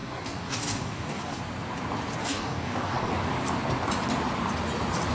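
Ambient noise of a busy noodle shop: a steady low rumble with scattered light clicks and clinks.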